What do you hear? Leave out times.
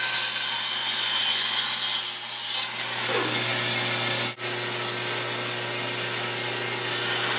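Band saw running and cutting wood, with small pieces fed through the blade on a crosscut sled.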